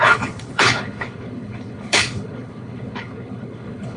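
Fine beading wire and a small metal end cap being handled between the fingers: a few light clicks and ticks, the two sharpest about a second and two seconds in.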